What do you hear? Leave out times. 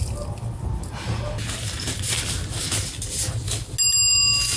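Black gloves being pulled onto the hands.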